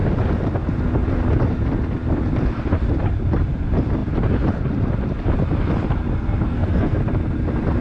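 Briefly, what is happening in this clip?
Wind buffeting the microphone of a helmet-mounted GoPro on a moving motorcycle.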